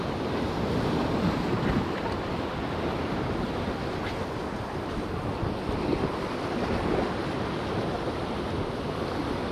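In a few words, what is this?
surf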